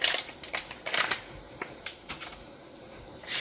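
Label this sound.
water tap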